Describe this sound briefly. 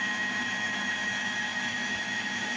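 Canon inkjet printer running, a steady mechanical whir with a high whine.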